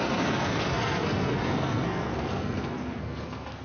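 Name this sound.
traffic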